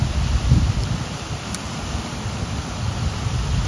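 A single sharp air rifle shot near the end, over low wind noise on the microphone.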